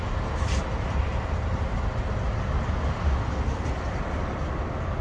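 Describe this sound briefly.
Fuel pump dispensing diesel: a steady hum over a low, steady rumble.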